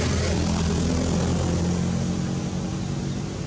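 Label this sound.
engine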